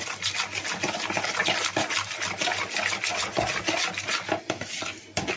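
Metal spoon stirring a thin wine-and-herb marinade in a plastic mixing bowl: a steady run of small liquid swishes and spoon scrapes, breaking off briefly about five seconds in.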